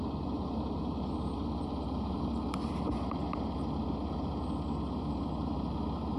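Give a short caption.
Steady low background rumble.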